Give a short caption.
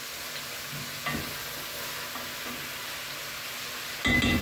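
Bell pepper and meat frying in a pan, sizzling steadily as they are stirred, with scattered clicks of the utensil against the pan.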